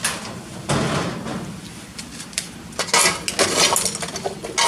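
Clattering and knocking of wooden craft sticks and small tools being gathered into a metal tray on a workbench. It is a string of uneven knocks, loudest about three seconds in.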